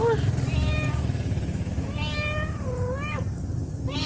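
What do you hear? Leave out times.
Adult cat meowing over and over, a mother cat's calling meows to her kittens: about nine meows, some short and some drawn out.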